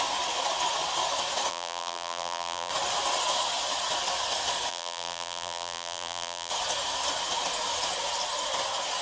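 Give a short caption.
Vertical band sawmill blade cutting lengthwise through a thick timber plank as it is fed through by hand: a steady, high hiss that does not pause.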